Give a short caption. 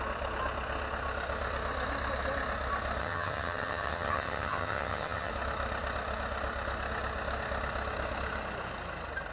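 Ursus C-360 tractor's four-cylinder diesel engine running steadily under load as it tows a potato harvester down the loading ramps, with an even low rumble.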